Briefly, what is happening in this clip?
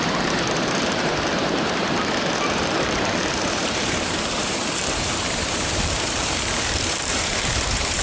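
Steady rushing wind noise on an action camera's microphone.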